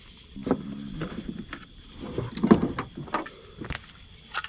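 Scattered clicks and knocks of hands and a tool handling a freshly caught catfish, the loudest knock near the middle. A steady high drone of night insects runs underneath.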